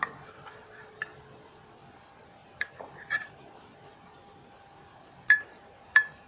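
About eight short, sharp clicks or clinks at irregular intervals, four of them close together in the second half, over a faint steady high-pitched tone.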